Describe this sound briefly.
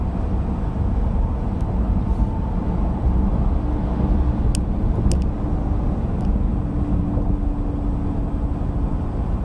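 Road noise heard from inside a moving car.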